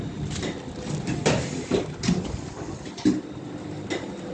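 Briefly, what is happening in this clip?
Pusher-system sachet packing machine running.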